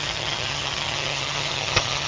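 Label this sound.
airplane engine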